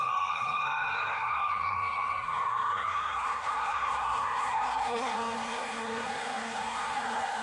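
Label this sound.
fire engine siren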